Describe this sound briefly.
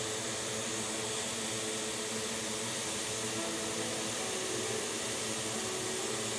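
Hot-air rework station blowing a steady rush of air with a faint hum underneath, heating flux and solder on a MacBook logic board to reflow small resistors.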